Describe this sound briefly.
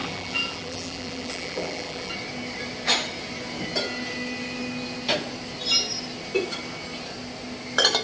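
Drawn aluminium pressure-cooker pieces clinking and knocking with a bright metallic ring as they are handled and set down on the bed of a hydraulic draw press, about a dozen irregular strikes. Under them the press's electric hydraulic power pack hums steadily.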